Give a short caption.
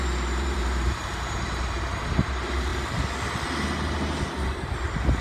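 Diesel engine of a wheel loader running with a steady low hum.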